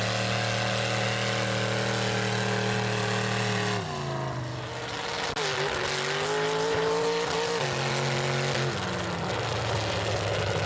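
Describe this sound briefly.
Lifted mud-bog truck engine revving hard as the truck churns through a mud pit.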